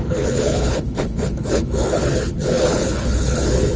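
Pencil scratching faintly on sketchbook paper as a large oval is sketched.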